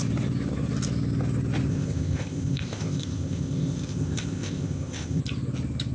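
An engine running steadily with a constant drone, over close crunching and chewing clicks as raw cucumber and grilled fish are bitten and eaten.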